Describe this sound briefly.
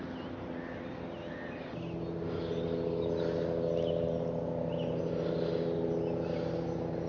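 A steady motor hum with several pitched tones.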